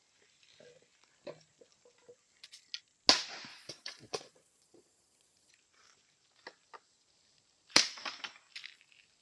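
Bamboo in an open wood fire bursting with loud, sharp bangs, twice, about two and a half seconds in and again near the end, with lighter crackles and pops from the fire between them.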